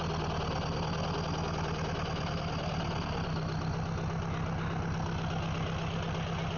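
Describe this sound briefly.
Off-road 4WD pickup's engine running steadily at idle with an even pulse while it blows thick white smoke from the exhaust: engine oil getting out through the tailpipe, which the owners put down to an internal failure that lets oil into the cylinders after hard revving.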